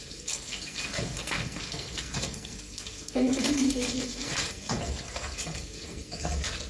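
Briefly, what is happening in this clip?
Cooking sounds at a stove.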